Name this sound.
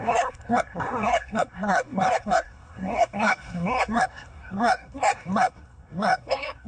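goose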